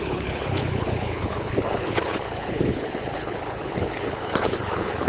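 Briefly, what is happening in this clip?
Small motorcycle's engine running as it is ridden over a rough dirt track, with scattered knocks and rattles from the bumps.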